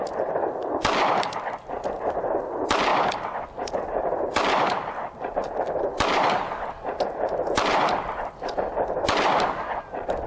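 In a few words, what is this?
pistol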